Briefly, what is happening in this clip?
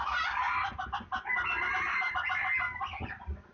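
Chickens clucking.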